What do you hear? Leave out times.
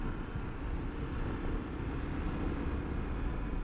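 Motorcycle engine running steadily while riding at road speed, mixed with heavy wind noise on the bike-mounted microphone.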